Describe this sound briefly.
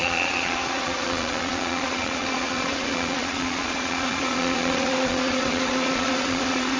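Many robot vacuum cleaners running at once: a steady, even whirring hum.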